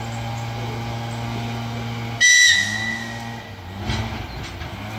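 ER2 electric train's whistle giving one short, high warning blast as the train approaches, loud for a moment and then trailing off over about a second, over a steady low hum.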